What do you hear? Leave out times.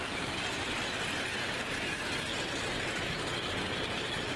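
O scale model trains running on the layout's track: a steady whirring and rattling clatter of motors and wheels.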